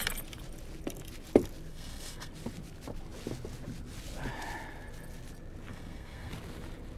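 Handling noise on a small fishing boat while a hooked fish is fought on rod and reel: footsteps, scuffs and scattered knocks. One sharp knock comes about one and a half seconds in, and a brief whine about four and a half seconds in.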